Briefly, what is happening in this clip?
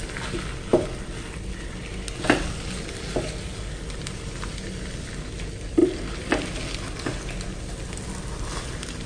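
Wooden spatula stirring and turning thick, sticky ube glutinous rice in a pot on a stove, with a dozen or so short knocks and scrapes of the spatula against the pot over a steady low hum. The rice is being cooked down to thicken it into biko.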